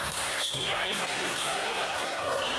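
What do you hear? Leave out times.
Table tennis balls clicking off rubber paddles and the table in rallies, over steady background chatter of voices in a large hall.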